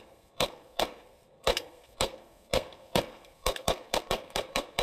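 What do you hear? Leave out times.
A rapid string of about two dozen gunshots from a firearm.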